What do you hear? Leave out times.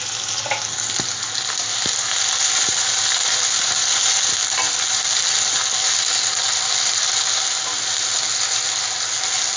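Sliced onion sizzling in hot mustard oil in an aluminium pan as it is stirred with a wooden spoon; a steady hiss.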